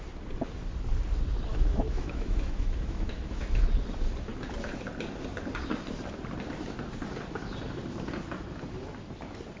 Poschiavo, caminare
Spaziergang durch Poschiavo, südliches Flair in Strömen
Poschiavo, Switzerland, 17 July, ~15:00